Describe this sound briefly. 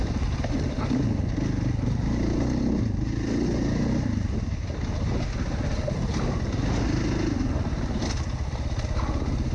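Enduro motorcycle engine running under load on a trail ride, its revs rising and falling again and again as the throttle is opened and eased.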